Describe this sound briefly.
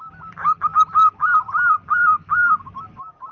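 Zebra doves (perkutut) cooing in repeated rapid, trilling phrases.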